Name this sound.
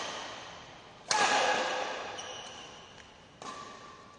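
badminton racket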